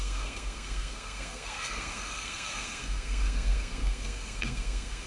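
Wind buffeting the microphone as a low, uneven rumble, with faint distant voices. A single sharp click about four and a half seconds in.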